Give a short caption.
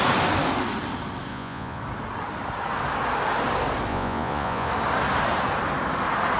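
Race convoy vehicles passing one after another on a country road.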